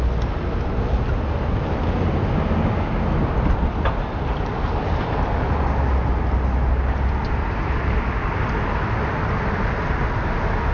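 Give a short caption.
Busy city road traffic heard from a bicycle riding among it: a steady wash of engine and tyre noise with a low rumble throughout.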